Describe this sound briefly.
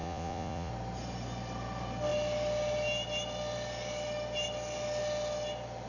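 CNC router spindle running and cutting a wood panel, a steady whine over the hum of the dust extraction.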